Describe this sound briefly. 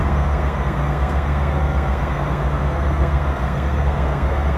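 A vehicle engine running steadily with a low, pulsing drone, over the even rush of floodwater.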